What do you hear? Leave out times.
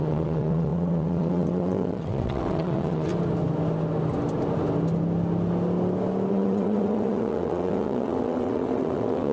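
Mk2 Ford Focus ST's turbocharged five-cylinder engine heard from inside the cabin, driven hard on track. Its pitch climbs under acceleration and drops back abruptly a few times, at gear changes or lifts.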